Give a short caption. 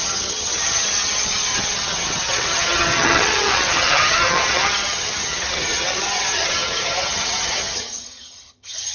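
DeWalt 20V Max cordless angle grinder with a 4-1/2 inch cut-off wheel.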